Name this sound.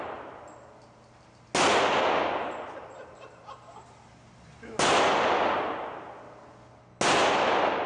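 gunshot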